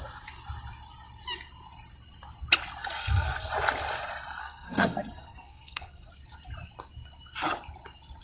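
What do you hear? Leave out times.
Rustling and brushing through tall wet grass.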